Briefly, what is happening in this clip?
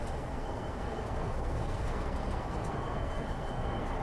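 Battery-electric Mercedes-Benz eActros 600 truck driving by: loud tyre and road noise with a faint high steady whine.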